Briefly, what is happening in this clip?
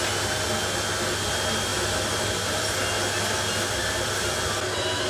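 Busy commercial kitchen.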